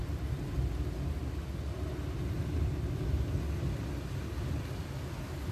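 Heavy rain and wind, with the wind hitting the phone's microphone to give a steady, uneven low noise under a fainter hiss.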